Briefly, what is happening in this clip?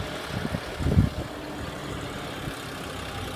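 Farm tractor's diesel engine running steadily as it ploughs through deep floodwater.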